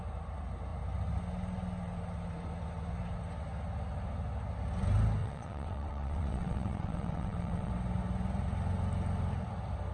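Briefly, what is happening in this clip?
Lifted Toyota 4Runner's engine working at low revs as it crawls over boulders, revving up and easing off several times.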